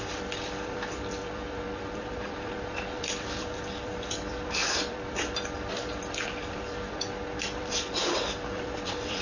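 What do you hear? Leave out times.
Close-up wet eating sounds of someone chewing soft, saucy braised meat: scattered sharp clicks and smacks.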